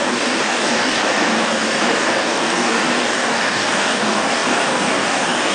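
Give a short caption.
Biesse Skipper 100 CNC panel boring machine running: a steady, loud machine noise.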